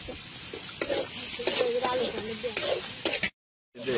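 Metal spatula scraping and stirring a wet curry sauce in a black iron kadai, the sauce sizzling in the hot pan. The sound cuts out completely for a moment near the end.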